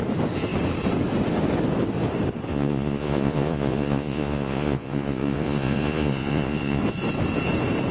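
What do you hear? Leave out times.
Radio-controlled model helicopter in flight, its motor and rotor running steadily.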